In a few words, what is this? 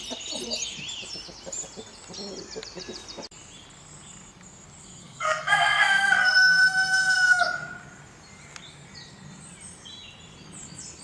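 bird calls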